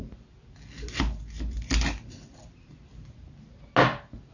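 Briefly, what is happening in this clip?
Kitchen knife cutting through a raw cauliflower stem on a wooden cutting board: several short crunching cuts and taps.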